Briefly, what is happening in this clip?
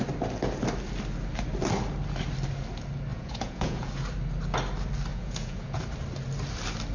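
Knife slitting the packing tape on a cardboard box and the flaps being pulled open: scattered scrapes, rips and knocks on cardboard.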